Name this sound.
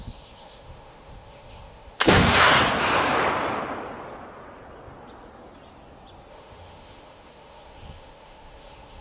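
rifle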